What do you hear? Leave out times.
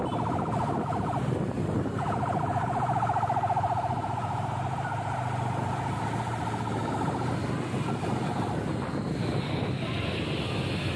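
An escort siren sounding in long, steady stretches with short gaps, over the engine and traffic noise of a slow convoy of cars and motorcycles.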